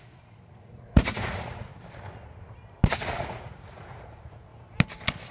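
Black-powder gunfire: two loud shots about two seconds apart, each trailing off in a long rolling echo, then two sharper cracks in quick succession near the end.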